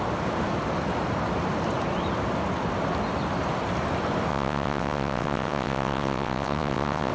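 Steady rushing of a fast-flowing river, an even noise with no pauses, and a few faint high chirps over it.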